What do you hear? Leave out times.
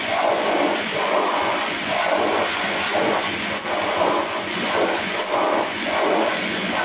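A Hoover vacuum cleaner running loud and steady, its air blown through a hose nozzle into the inlet of a model beam engine's cylinder to test whether the air pressure lifts the piston.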